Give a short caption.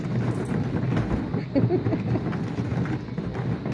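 Hollow plastic play balls clattering against each other and the plastic wading pool as golden retriever puppies scramble through them.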